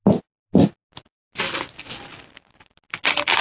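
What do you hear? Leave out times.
Plastic bubble wrap crinkling and tearing as it is cut open with a craft knife and pulled off a small boxed item.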